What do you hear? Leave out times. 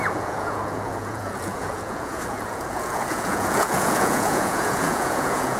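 Sea waves washing and splashing against the boulders of a stone breakwater.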